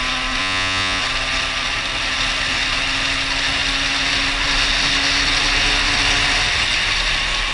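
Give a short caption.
Two-stroke Minarelli AM6 moped engine fitted with an 88 cc Top aluminium cylinder kit, pulling hard under acceleration.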